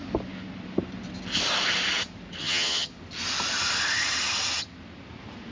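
Aerosol spray can hissing in three bursts, the last about a second and a half long, after a few light metal clicks. The spray is flushing crud out of a brake caliper bracket's slide-pin bores.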